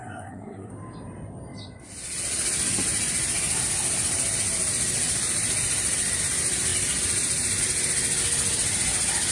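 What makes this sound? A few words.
rooster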